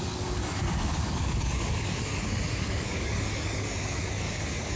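Wind rumbling on the microphone, gusting harder about a second in, over a steady rushing hiss.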